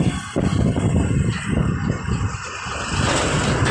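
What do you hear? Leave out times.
Road traffic heard from a moving two-wheeler: motorcycle and scooter engines with wind and tyre rumble.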